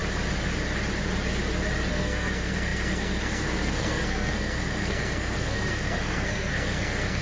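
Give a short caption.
Steady low hum of saltwater aquarium pumps running, with a constant hiss over it and a faint steady whine.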